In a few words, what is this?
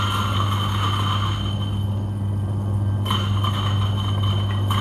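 coffee grinder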